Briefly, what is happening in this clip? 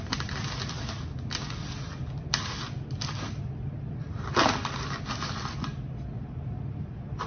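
The lemon-wetted rim of a drinking glass being pressed and twisted into coarse salt on a disposable plate: scattered gritty scraping and crunching, with a few louder scrapes, over a low steady hum.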